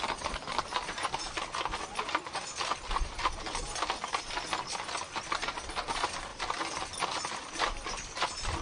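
A team of three mules walking on asphalt, their hooves clip-clopping in a steady, continuous run of sharp strikes as they pull a wagon.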